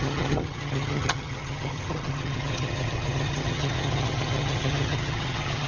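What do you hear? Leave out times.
Diesel engine of a 2006 Mack Granite plow truck idling steadily, heard from inside the cab.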